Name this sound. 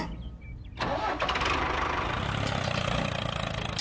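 tractor engine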